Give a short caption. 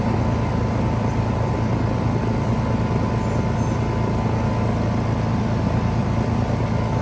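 2016 Trane XR14 3-ton heat pump's outdoor unit running steadily in cooling mode: the Alliance scroll compressor's steady low hum under the condenser fan's airflow noise, with a faint high tone above.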